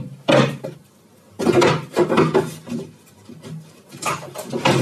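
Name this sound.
cordless drill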